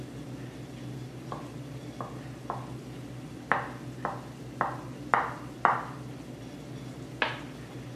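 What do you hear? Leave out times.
Kitchen knife dicing hard-boiled eggs on a plastic cutting board: irregular knocks of the blade striking the board, some in quick runs of four or five, over a steady low hum.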